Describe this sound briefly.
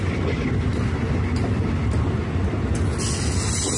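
Amtrak stainless-steel passenger cars rolling past close by: a steady rumble of wheels on rail.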